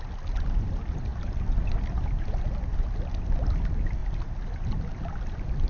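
Wind buffeting the microphone as a low, gusting rumble, with a few faint ticks above it.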